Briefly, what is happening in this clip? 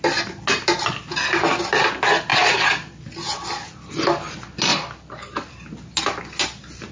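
Metal spoon clinking against a stainless steel bowl while scooping food.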